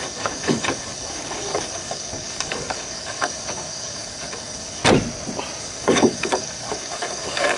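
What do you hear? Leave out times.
Scattered knocks and taps from hand work on bamboo, over a steady high drone of insects.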